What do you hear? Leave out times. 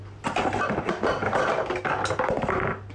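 Water jug being picked up and handled in the kitchen.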